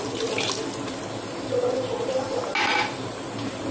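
Milk being poured into a pot of cooked lentils and stirred in with a steel ladle in an aluminium pot, a soft liquid splashing. A single sharp metal clank of utensil on pot just under three seconds in is the loudest sound.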